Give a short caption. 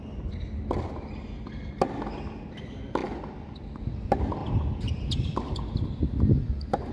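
Tennis rally on a hard court.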